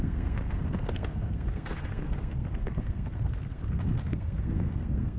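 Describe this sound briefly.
Wind on the microphone over the crunch of tyres on loose rock and the clattering rattle of a chromoly hardtail mountain bike riding a stony trail.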